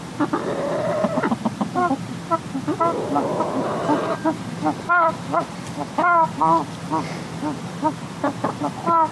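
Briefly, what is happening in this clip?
Ameraucana hen wheezing: a string of short, pitched calls.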